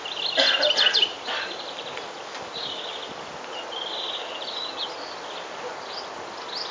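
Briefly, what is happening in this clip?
Small birds chirping and twittering over a background hiss.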